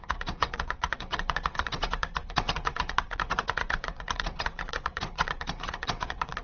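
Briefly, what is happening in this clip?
Fast, continuous typing on a 1975 Decision Data 8010 keyboard with Micro Switch dual-magnet Hall effect switches: a dense stream of keystrokes.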